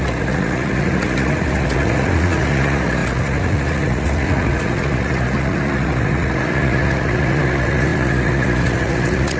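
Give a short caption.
Car engine running steadily at low speed on a rough dirt road, heard from inside the cab, with a few light clicks and knocks.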